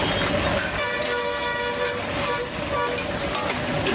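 A horn sounds, held for about a second and a half from about a second in, with a shorter toot near the end. Under it, crab curry frying in an iron wok while it is stirred with a metal ladle.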